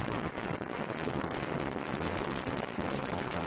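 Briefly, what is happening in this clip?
Wind buffeting the microphone held out of the window of a moving vintage rail car, over the car's steady running rumble and rattle.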